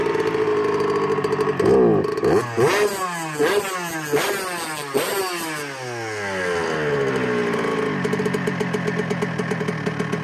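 2001 Honda CR125's two-stroke single-cylinder engine running on the stand: blipped several times, the pitch falling back after each rev, then settling into a steady, pulsing idle.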